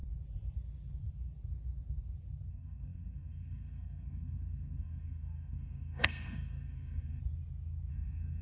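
Iron club striking a golf ball on a tee shot: one sharp click about six seconds in, over a steady low rumble and a high insect drone.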